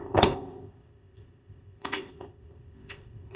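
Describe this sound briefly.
Small metal parts of a Grundig TK-121 reel-to-reel tape recorder's deck clicking and knocking as they are handled and pried loose by hand: a run of sharp clicks.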